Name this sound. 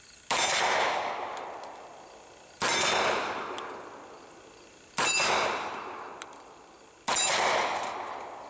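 pistol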